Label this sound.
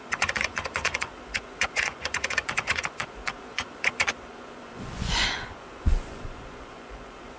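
keyboard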